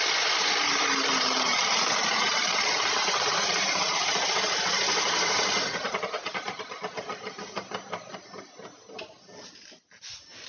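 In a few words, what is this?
differential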